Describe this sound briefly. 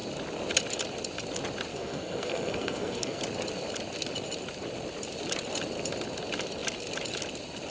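Mountain bike rolling fast down a dirt singletrack: steady rough tyre noise and wind rush on the microphone, swelling and easing with speed, with a few sharp clicks and rattles from the bike over bumps.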